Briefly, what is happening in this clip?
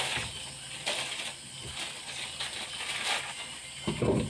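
Hammer nailing a ceiling panel in place.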